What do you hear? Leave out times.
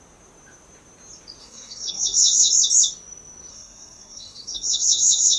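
Grey-breasted prinia (Prinia hodgsonii) singing.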